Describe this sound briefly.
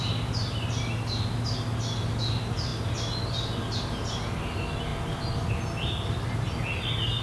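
Forest birdsong: several small songbirds chirping and trilling in quick, high repeated notes, over a steady low hum.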